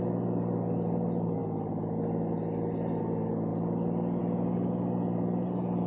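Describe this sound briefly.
A steady low hum with many even overtones, like an engine running at idle, its pitch wavering slightly.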